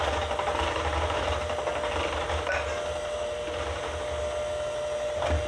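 Electric hand mixer whirring steadily as it beats evaporated milk into pumpkin pie filling in a stainless steel bowl, with one sharp clink about halfway through.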